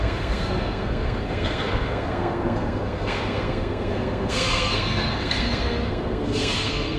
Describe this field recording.
At a semicircular staircase inside the Landtag building. The sounds of the lunch preparations from the downhall cafeteria. Some steps up and down the stairs. A group of children. This recording is part of the exhibition project - sonic states, soundmap nrw - sonic states, social ambiences, art places and topographic field recordings